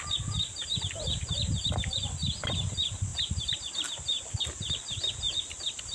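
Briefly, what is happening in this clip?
Outdoor rural ambience: a dense, rapid high chirping of birds with chickens clucking, over a steady high-pitched hiss. Soft, low chewing sounds from a man eating rice by hand come and go.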